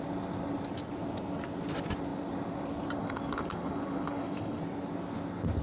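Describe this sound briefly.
Small screwdriver and metal parts of a floppy disk drive's sheet-metal chassis clicking and tapping as screws are undone and a plate is taken off.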